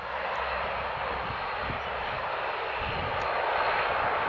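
Single-engine turboprop trainer aircraft running at high power as it rolls along the runway, a steady loud propeller and engine rush that swells at the start and holds.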